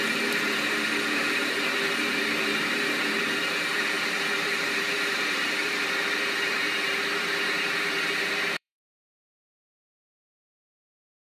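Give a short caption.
Small TL250V bench lathe running, its four-jaw chuck spinning while it takes a squaring pass on an aluminium block: a steady motor and gear whine with several held tones.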